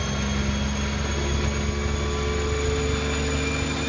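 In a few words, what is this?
car engine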